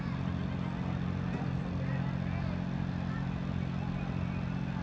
neoscenes: street party and generator